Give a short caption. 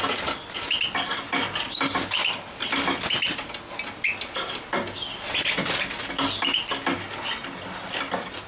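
European goldfinches of the large 'major' race chirping with many short call notes, mixed with wing flutters and small clicks as they flit and hop between perches.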